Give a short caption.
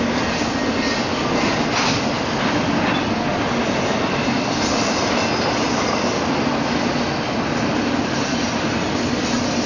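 Freight train cars rolling past on the rails, a steady rumble of wheels on track.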